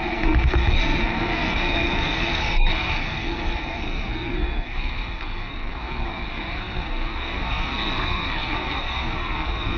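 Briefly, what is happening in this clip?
Wind rushing over an action camera's microphone in paraglider flight.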